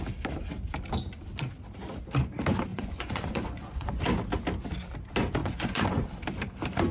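Stiff plastic radiator support cover of a 2006 Honda Civic being slid into place and pressed down against the grille trim: irregular scraping, taps and sharp plastic clicks, the loudest few near the end.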